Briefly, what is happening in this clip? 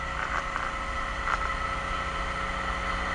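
Hoist winch motor running steadily as it lifts a person up the tower, a low hum with a few steady whining tones and a few faint clicks.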